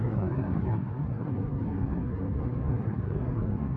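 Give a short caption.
Airbus A320 cabin noise in flight.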